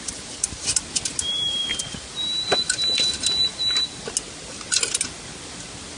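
Light metallic clicks and clinks of a stainless-steel Kelly kettle and its small pot being handled, with a quick cluster of clinks about four and a half seconds in. In the middle two thin, high, steady whistles sound, the second lasting about two seconds.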